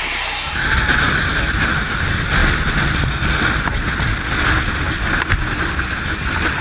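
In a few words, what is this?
jet engine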